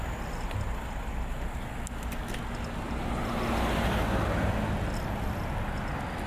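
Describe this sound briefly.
Road traffic passing close by, one vehicle after another swelling and fading, over a steady low hum.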